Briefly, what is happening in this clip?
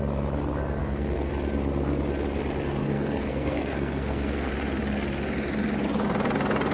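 Single-engine helicopter in flight.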